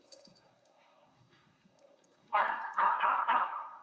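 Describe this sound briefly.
Small puppies barking in play.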